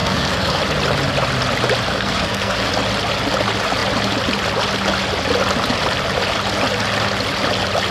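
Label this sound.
stream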